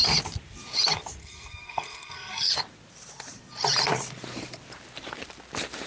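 Axial SCX24 Jeep Gladiator micro RC crawler climbing over rocks: several short, irregular scrapes and clicks of tyres and chassis on stone, with a faint thin motor whine for a moment near the middle.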